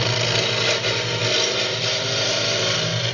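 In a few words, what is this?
wood lathe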